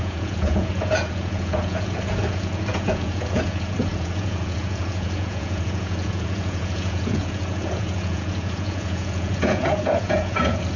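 Trout fillets frying steadily in butter in a pan, with a few light knocks about half a second in and a quick clatter of knocks near the end as kitchen items are handled and put down.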